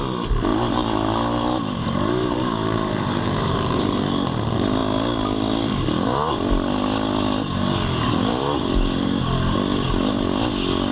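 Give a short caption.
Pit bike engine at race pace, heard close up onboard: the revs climb and fall over and over as the rider works the throttle and gears.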